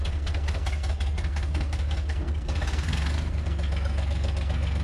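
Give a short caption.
UTB U445 tractor's diesel engine running steadily at idle, heard loud and close from the driver's seat.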